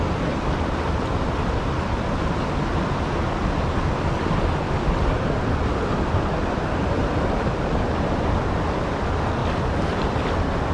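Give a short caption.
Steady rush of a shallow, rocky river flowing over riffles.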